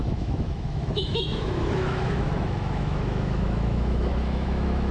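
Yamaha 125 cc scooter engine running steadily at low speed, with road and wind noise. A brief high-pitched beep sounds a little over a second in.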